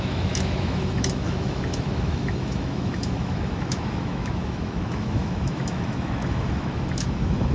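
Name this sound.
floor jack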